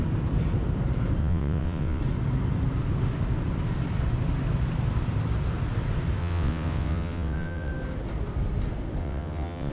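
Steady low rumble and wind noise inside a moving cable car cabin, with no distinct events.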